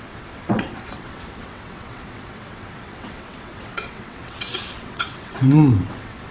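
Metal spoon and fork clinking against a ceramic bowl of noodles, then a short slurp as a forkful of noodles is sucked in, and a brief rising-and-falling 'mmm' hum through a full mouth, the loudest sound of the few seconds.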